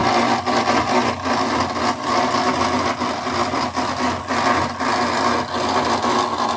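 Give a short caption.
Gear-driven ceiling fan running on high without its blades: a small side-mounted C-frame motor turning the big flywheel gear through a small gear, making a loud, steady mechanical hum overlaid with constant rapid gear chatter.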